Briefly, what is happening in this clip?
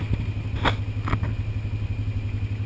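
Handling noise from the camera or its microphone: several sharp knocks and scrapes.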